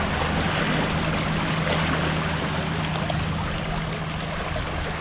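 Small lake waves lapping and washing over a rocky, cobbled shoreline: a steady rushing wash, with a low steady hum underneath.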